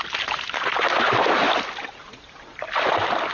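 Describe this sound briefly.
A Blue Heeler dog wading and splashing in shallow lake water at the shore, the water sloshing and splashing in repeated bursts.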